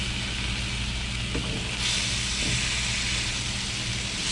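Spice-crusted catfish fillets frying in hot olive oil in a nonstick skillet, a steady sizzle that grows louder about two seconds in as the fillets are turned with a spatula. A light tap near the end.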